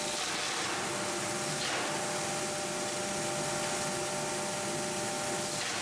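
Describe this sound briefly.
Hammer-mill crusher running steadily with its blower: an even rushing noise over a steady hum.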